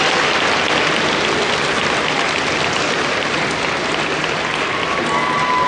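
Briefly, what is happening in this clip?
Audience applauding in a large arena.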